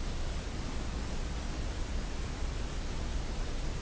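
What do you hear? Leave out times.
Steady hiss from a sensitive microphone's noise.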